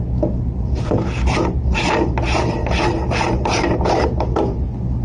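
Plastic retaining nut of a TeeJet 801 flowmeter being unscrewed by hand, its threads rasping against the body's threads in a series of short strokes as it turns.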